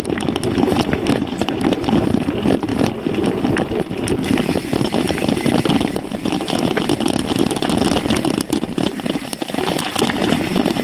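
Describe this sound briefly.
Mountain bike ridden fast over a bumpy dirt singletrack: a constant rattle and clatter of the bike and its mounted camera jolting over the ground, with tyre rumble.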